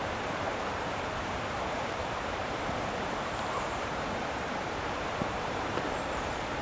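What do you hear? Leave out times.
Steady, even rushing background noise with no change in level, with a few faint short high chirps scattered through it.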